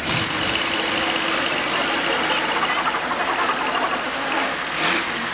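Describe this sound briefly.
Engine of a vintage sedan running as the car drives slowly through a slalom of cones on grass.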